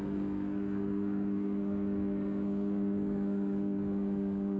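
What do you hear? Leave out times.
Jet boat engine running steadily under way.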